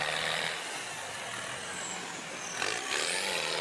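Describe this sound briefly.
Engines of off-road UAZ 4x4s on oversized mud tyres running and revving as they drive through deep snow, the engine pitch rising and falling again and again.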